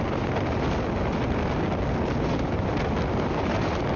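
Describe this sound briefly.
Express passenger train running at speed, with loud wind buffeting the microphone over the rumble.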